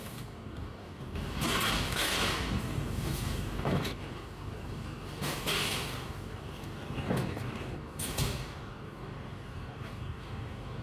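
Paper-wrapped bales of dried stalks being handled and stacked: dry rustling and crackling with dull knocks, in about five separate bursts, the loudest about one and a half seconds in, over a steady low hum.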